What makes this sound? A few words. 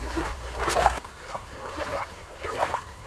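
water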